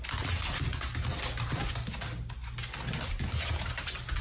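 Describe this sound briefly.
A beagle's claws clicking on a tile floor as it walks.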